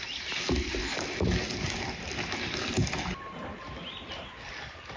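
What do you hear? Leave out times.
Hand-cranked metal mincer grinding walnuts.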